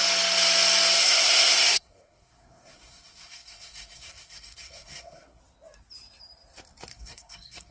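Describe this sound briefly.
Electric angle grinder running steadily at speed, its disc working the wood of a hiking stick to carve a hand grip.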